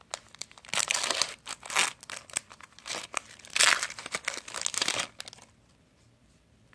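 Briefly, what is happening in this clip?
Foil-plastic wrapper of a Magic.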